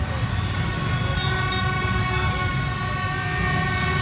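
Dense motorbike traffic, many small engines running together in a steady low rumble, with several long horn blasts held over it.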